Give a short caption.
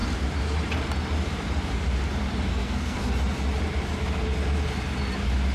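Heavy diesel excavator engines running steadily under load with a deep drone, with a couple of sharp metallic knocks from the digging.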